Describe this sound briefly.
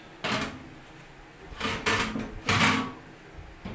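Kitchen handling noises.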